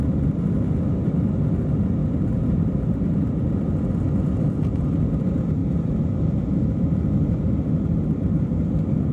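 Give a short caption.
Airbus A321 jet engines running steadily while the airliner taxis on the ground, heard from inside the passenger cabin as an even low rumble.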